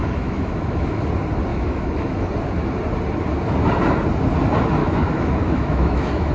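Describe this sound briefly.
An R62A New York City subway car running at speed through a tunnel, heard from inside the car: a loud, steady rumble of wheels on rail, broken by a few sharp, irregularly spaced clacks.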